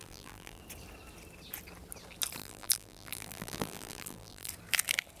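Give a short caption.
Close-up wet chewing and lip-smacking of a man eating Thai sai krok sausage.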